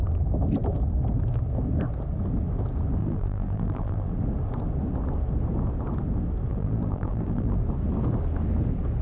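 Car driving on a wet road in heavy rain: a steady low rumble of road and wind noise under a wash of rain and tyre hiss, with a few sharp taps in the first two seconds.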